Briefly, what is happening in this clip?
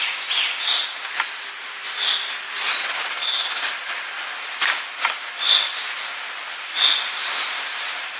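Forest birds calling.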